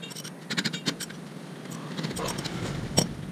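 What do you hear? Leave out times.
Metal hand tools clinking and a wrench clicking on a Nissan Frontier's front brake caliper as it is being unbolted, the leaking caliper coming off to be rebuilt with new seals and piston.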